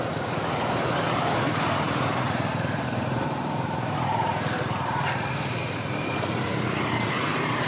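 Steady low rumbling background noise, growing slightly louder about half a second in.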